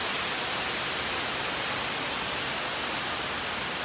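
Waterfall running with a steady rush of falling water, an even hiss that holds constant throughout.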